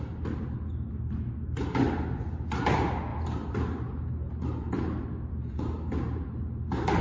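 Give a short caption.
Squash play.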